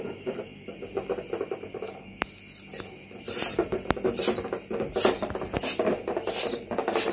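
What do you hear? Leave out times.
Homemade cardboard-box toy bus pulled across carpet on a string: a scratchy, clicking rustle of cardboard wheels turning on wooden-stick axles and the box scuffing the carpet.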